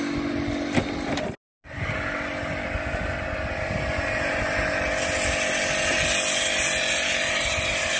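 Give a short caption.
Pressure washer running with a steady motor hum while its lance sprays snow foam onto a car.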